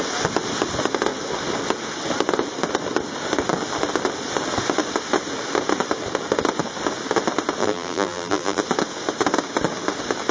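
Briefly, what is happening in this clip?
Aerial fireworks display going off without pause.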